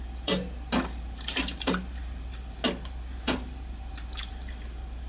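Liquid dripping and splashing as cooked chicken thighs are lifted out of a stockpot of hot broth with metal tongs: about seven short, separate drips, splashes and taps, all faint.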